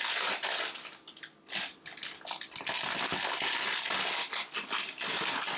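Clear plastic packaging of diamond painting kits crinkling and rustling in irregular bursts as it is handled.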